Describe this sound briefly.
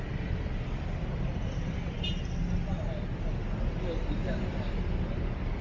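City street traffic at a junction: a continuous low rumble of cars and motorbikes.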